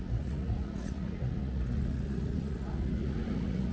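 Steady low rumble of street ambience, like nearby traffic or an idling engine, with faint voices in the background.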